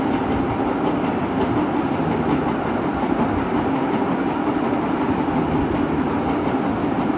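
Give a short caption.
A steady, unbroken rumbling background noise, like machinery or a passing vehicle, with no strikes or changes.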